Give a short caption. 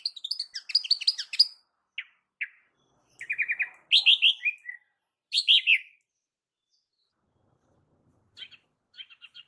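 White-rumped shama singing in separate phrases of rapid trills, chattering notes and whistled slurs.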